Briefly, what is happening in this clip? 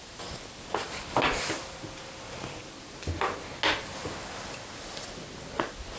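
Rolling pin rolling out yeast dough on a floured pastry mat, with scattered irregular light clicks and taps.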